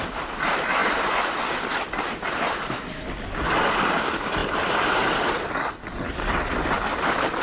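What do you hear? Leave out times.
Skis carving and scraping over hard-packed snow through a run of turns.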